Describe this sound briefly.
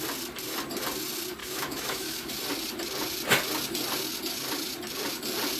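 Fully automatic agarbatti (incense stick) making machine running, feeding bamboo sticks and coating them with incense dough.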